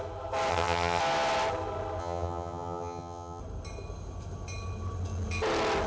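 Air horn of the approaching CSX SD70MAC lead locomotive: a short blast, then a long blast, and another beginning near the end. Under the horn runs the low rumble of the passing freight trains, with faint clicking of wheels over rail joints.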